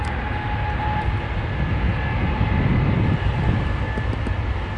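Jet airliner's engines running on a distant runway: a steady rush of engine noise with a thin high whine on top.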